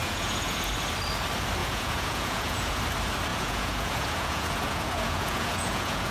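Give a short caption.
Steady, faint hiss of a light spring rain shower, with a few brief, faint bird chirps.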